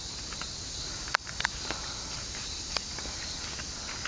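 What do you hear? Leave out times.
A steady, high-pitched chorus of forest insects, with scattered footsteps and sharp clicks of people walking on a dirt trail.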